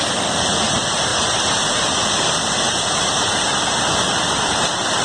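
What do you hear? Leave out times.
Dime-size hail mixed with heavy rain pelting a lawn and concrete walk: a dense, steady hiss of countless small hits.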